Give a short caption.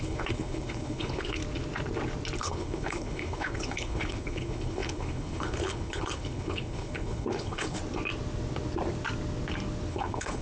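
Close-miked chewing of a Magnum double sea salt caramel ice cream bar, its chocolate shell crunching in irregular, crisp crackles along with wet mouth sounds.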